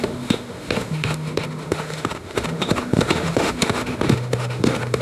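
Lumps of white clay being pounded into powder by hand on hard ground: sharp, even knocks about three a second.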